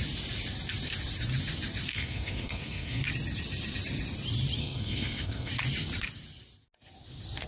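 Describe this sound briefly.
Steady high-pitched trill of insects in the grass, with a few light plastic clicks as a phone is fitted into a neck-mount holder.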